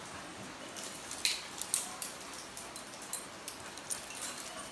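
Dogs moving about on a tiled floor: a few sharp, light clicks and jingles from their claws and metal collar and leash fittings.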